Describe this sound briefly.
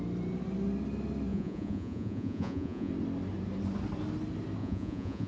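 Alexander Dennis Enviro200 single-deck bus heard from inside the saloon, its engine revving up in steps through the gears of the Voith automatic gearbox as it accelerates, with a high whine rising alongside.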